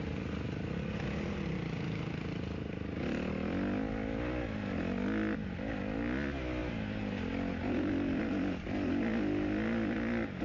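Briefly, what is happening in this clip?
Honda CRF150RB dirt bike's single-cylinder four-stroke engine running under way on a dirt trail, its pitch rising and falling over and over as the throttle is opened and closed.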